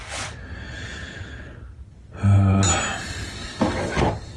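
A person breathing out in a sigh, then a short, low, steady-pitched hum about halfway through.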